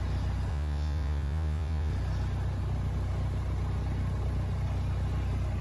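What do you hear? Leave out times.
Light aircraft's engine and propeller, a loud steady drone heard from inside the cabin.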